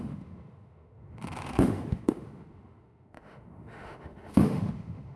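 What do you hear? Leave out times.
Aerial firework shells bursting overhead.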